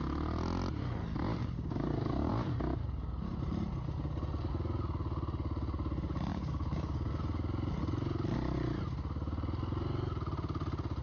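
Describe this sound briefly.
KTM 525 XC quad's single-cylinder four-stroke engine running under way on a dirt track, its revs rising and falling with the throttle.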